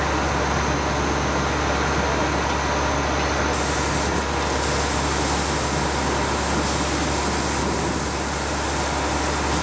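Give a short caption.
A fire truck's diesel engine running steadily at a constant pitch, with an even rushing hiss over it.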